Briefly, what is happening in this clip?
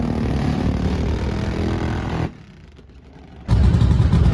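Loud drag-racing motorcycle engines running at the starting line.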